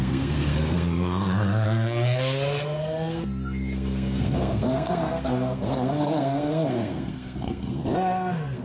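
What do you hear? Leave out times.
Rally2 cars' turbocharged four-cylinder engines driving past one after another at road-section pace.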